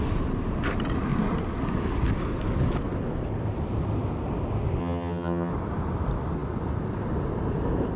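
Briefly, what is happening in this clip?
Wind buffeting the microphone over the wash of ocean surf on a rock shelf.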